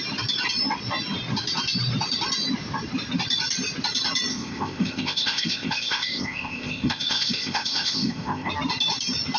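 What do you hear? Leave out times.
Passenger train coaches rolling past on the track. The wheels on the rails make a steady rumble, with continual high metallic clinking and short squeaks.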